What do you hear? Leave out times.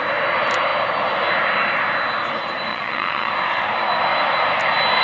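Boeing 767-300's twin jet engines running at taxi power as the airliner turns around on the runway, a steady rushing noise with a thin high whine.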